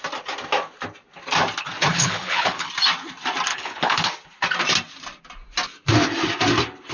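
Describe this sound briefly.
Irregular rustling, scraping and light clattering of gear being handled, with metal clinks as a small sheet-metal wood stove is set up and a fire is lit in it.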